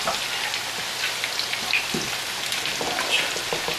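Meatballs frying, a steady sizzle dotted with small, irregular crackles and pops.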